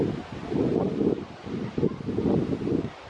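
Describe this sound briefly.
Wind buffeting the microphone in uneven gusts, with a low rumbling rush that rises and falls.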